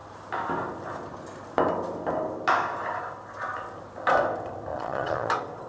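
Steel on steel: a structural steel beam and its wire-rope choker clanking and knocking as the beam is handled, about six sharp clanks with metallic ringing between them.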